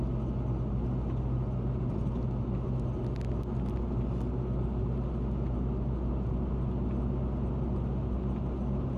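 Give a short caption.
Car engine and tyre noise heard from inside the cabin while driving at road speed: a steady low hum over an even road rush.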